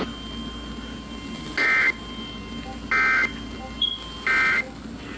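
Emergency Alert System end-of-message code playing through a radio's speaker: three short, buzzy two-tone data bursts about 1.3 seconds apart. They mark the end of the flash flood warning broadcast.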